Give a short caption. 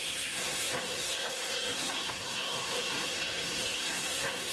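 Durango & Silverton K-36 2-8-2 narrow-gauge steam locomotive No. 480 hissing steam.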